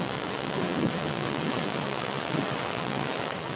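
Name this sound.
wind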